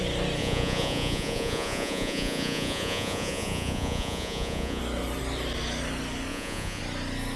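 Motor vehicle engine running at a steady idle, a low hum that eases a little near the end.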